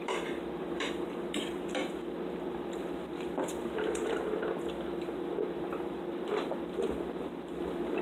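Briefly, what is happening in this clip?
Fork clinking and scraping against a plate during a meal: scattered sharp clicks, about eight of them.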